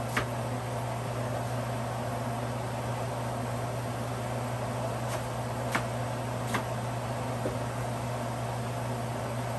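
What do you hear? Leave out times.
Kitchen knife chopping bok choy on a cutting board.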